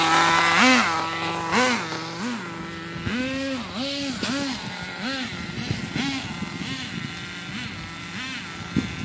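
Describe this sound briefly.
Radio-controlled monster truck's motor and gears whining, revved up and down in many short bursts over a steady whine.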